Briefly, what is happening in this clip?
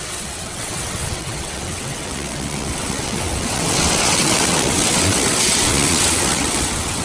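Heavy surf surging and crashing among lava rocks, with wind buffeting the microphone.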